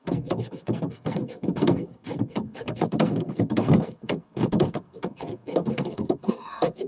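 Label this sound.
hacksaw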